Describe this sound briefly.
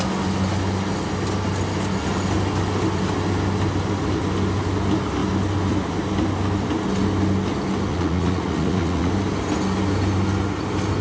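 Kubota DC-60 combine harvester running steadily under load as it cuts and threshes lodged rice: a low diesel engine drone that pulses evenly, with the clatter and rush of the harvesting machinery over it.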